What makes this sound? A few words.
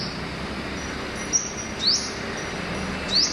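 bird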